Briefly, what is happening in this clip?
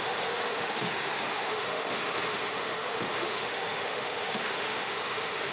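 Popped kettle corn rustling and clicking as it is raked by hand in a steel cooling tray, over a steady hissing roar.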